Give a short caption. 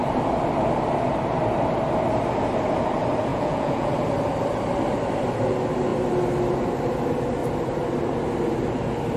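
Running sound inside a Sotetsu 12000 series EMU motor car, as the train slows for a station: the Mitsubishi IGBT-VVVF inverter's whine falls slowly in pitch over the rumble of wheels on rail.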